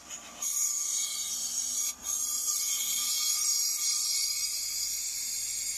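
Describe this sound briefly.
Air hissing as the running engine sucks it in through the open end of an emptied cleaner-feed hose on its vacuum line.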